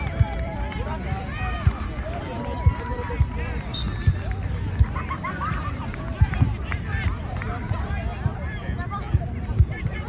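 Background chatter of several people: spectators and young players talking and calling out on the sideline and pitch, with no voice standing out. Scattered short low thumps run under the voices.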